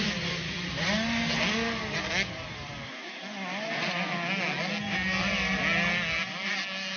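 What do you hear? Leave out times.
Motocross dirt bike engines revving hard, the pitch rising and falling with the throttle.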